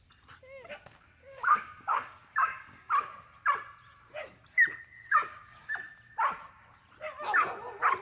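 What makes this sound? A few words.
dog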